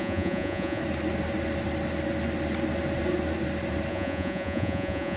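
Bison 2000A parking heater running, its blower fan pushing hot air out of the floor outlet in a steady hum with a constant whine; the burner is lit and the heater is producing heat.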